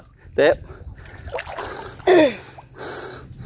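Short spoken calls, with quieter splashing and trickling of water between them as a gill net is lifted out of a shallow canal.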